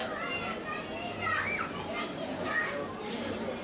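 Babble of many overlapping voices from a church congregation, children's voices clearly among them, with a brief click just after the start.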